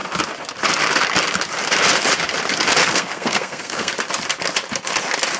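Crinkling and rustling of a USPS mailer envelope as hands pull it open and dig through it, a dense run of crackles that is loudest in the middle.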